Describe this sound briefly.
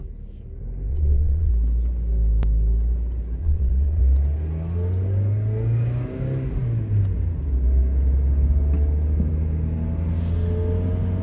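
Car engine and road noise heard from inside the cabin while driving.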